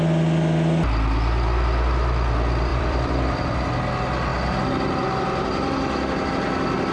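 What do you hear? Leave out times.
Diesel engine of a piece of earth-moving equipment running steadily under work, its engine speed dipping and recovering several times.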